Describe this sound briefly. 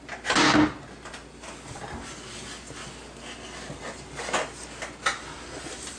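Kitchen utensils clattering and knocking as they are pulled out of a cabinet and dropped, with plastic items rattling, in irregular clatters with brief pauses between them.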